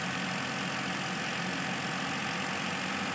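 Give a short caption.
New Holland tractor's diesel engine running steadily, driving a wheat thresher as sheaves are fed into it, with the thresher's running noise over the engine.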